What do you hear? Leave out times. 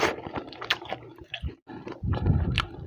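Biting and chewing crispy breaded fried chicken.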